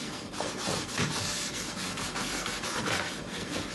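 A sponge rubbing and scrubbing against the plastic inner panel of a fridge door, in faint, irregular strokes.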